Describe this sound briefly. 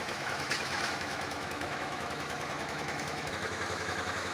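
Engine-driven drum concrete mixer running steadily, with a few sharp knocks.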